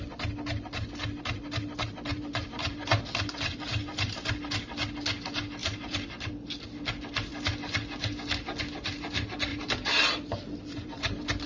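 Kitchen knife chopping green onions on a wooden cutting board: rapid, even taps of the blade on the board, about five a second, pausing briefly about six and a half seconds in. About ten seconds in there is a short, louder scraping sound.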